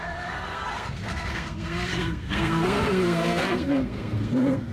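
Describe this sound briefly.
Off-road rally buggy engine revving hard as it comes close and passes, its pitch rising and falling with the throttle.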